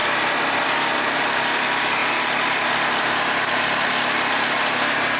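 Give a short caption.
Yamaha Grizzly 450 quad's single-cylinder four-stroke engine running steadily, its pitch drifting slowly up and down.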